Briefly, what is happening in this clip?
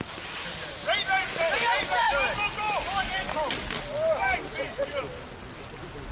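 Spectators shouting encouragement at cycle speedway riders, several short calls.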